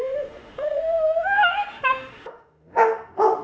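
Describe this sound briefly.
German shepherds whining in a wavering, sliding pitch.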